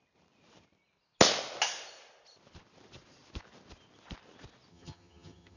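Traditions Mini Ironsides miniature black-powder cannon firing off its fuse about one and a half seconds in: one sharp, loud report with a second, fainter crack about half a second after it. Then light footsteps in grass, a step every few tenths of a second.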